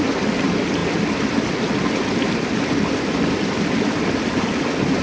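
Water of a small stream running steadily.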